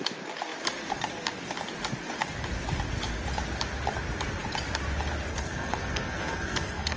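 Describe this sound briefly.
Horse hooves clip-clopping on a paved road as a horse-drawn carriage goes by, a steady run of sharp hoof strikes.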